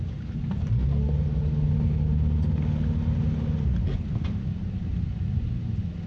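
Outboard motor running in gear, powering the boat onto its trailer. The throttle comes up about a second in, holds steady, and eases back near four seconds.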